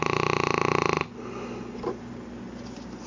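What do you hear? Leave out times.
Sleeping mastiff snoring loudly.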